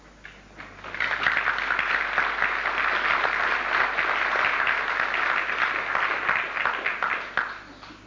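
Audience applauding; the clapping starts about a second in and dies away near the end.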